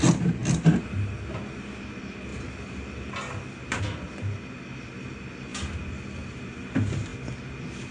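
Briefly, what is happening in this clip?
Hand tools working on a truck engine: metal clinks, knocks and ratchet clicks at irregular intervals over a steady hum.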